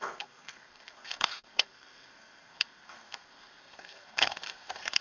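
Scattered sharp plastic clicks and small knocks from hands handling a network switch and its Ethernet cables' RJ45 plugs, with a quick cluster of knocks near the end.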